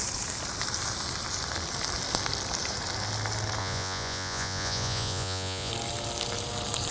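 Tomahawk ribeye steak sizzling on the hot flat-top griddle of a charcoal grill: a steady hiss of fat and juices with small crackles.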